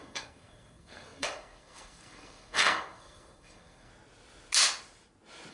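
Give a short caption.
About six sharp smacks at uneven intervals.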